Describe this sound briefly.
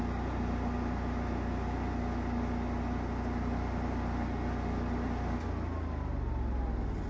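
Kohler 8.5RMY standby generator's engine running steadily on test.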